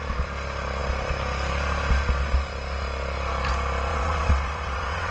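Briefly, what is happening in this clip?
Yamaha Grizzly 660 ATV's single-cylinder four-stroke engine running steadily under load while riding through snow, its pitch wavering with the throttle, with frequent short knocks and rattles from the machine over bumps.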